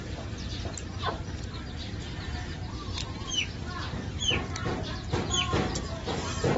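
Chickens clucking, with a few short high calls that drop in pitch, and a run of clucks starting near the end.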